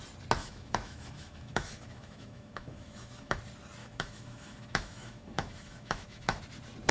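Chalk writing on a blackboard: sharp, irregular taps as the chalk meets the board, roughly two a second, with faint scratchy strokes between them.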